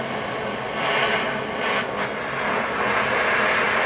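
Handheld butane torch flame hissing steadily as it heats the nail of a glass dab rig, with a couple of louder swells about one and two seconds in.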